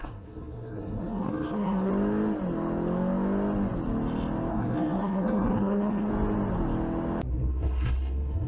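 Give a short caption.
Honda Accord Sport's 2.0-litre turbocharged four-cylinder engine heard from inside the cabin, accelerating hard on a drag-strip run.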